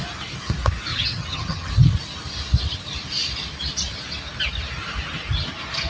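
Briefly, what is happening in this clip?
Outdoor birdsong: many short chirps from small birds, scattered through the whole stretch, with occasional low bumps on the microphone.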